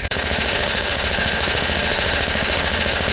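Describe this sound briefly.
Small engine driving a syrup transfer pump, running steadily with a fast, even chugging while it pumps through a hose into pails.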